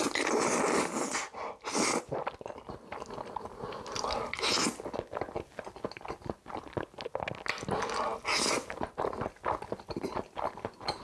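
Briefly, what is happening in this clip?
A person slurping noodles.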